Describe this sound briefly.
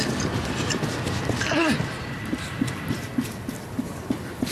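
Hollow ambience of a largely empty stadium.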